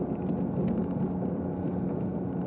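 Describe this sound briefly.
Steady drone of a car driving, heard from inside the cabin: engine hum and tyre noise on a snow-packed street, holding an even pitch.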